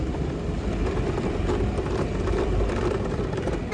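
Steady ride noise from a moving motor scooter: its engine running under wind and road rumble. A vehicle horn toots near the end.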